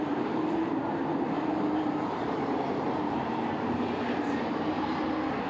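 Engines of a field of short-track race trucks running on the oval, a steady drone with no break.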